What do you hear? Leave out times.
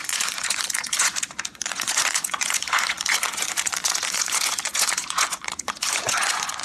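Pocky snack box and its foil inner wrapper being worked open by hand.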